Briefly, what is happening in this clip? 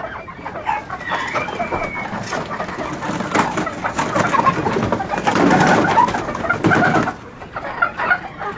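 Chickens in a barn clucking and murmuring.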